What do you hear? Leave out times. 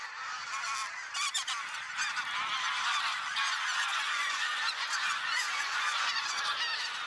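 A large flock of greater white-fronted geese calling in flight: a dense, continuous chorus of many overlapping honking calls.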